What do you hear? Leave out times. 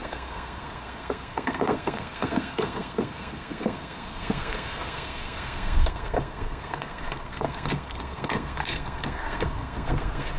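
Screwdriver and fingers working at a van's plastic fuel-filler housing: irregular small clicks, taps and scrapes of metal on plastic.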